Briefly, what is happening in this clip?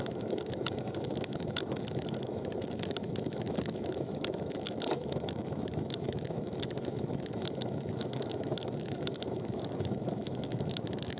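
Steady riding noise of a cyclocross bike on a rough course: wind rushing over the microphone, with a constant scatter of small clicks and rattles from the bike.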